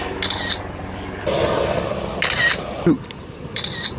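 An iPhone's camera shutter sound, several short clicks.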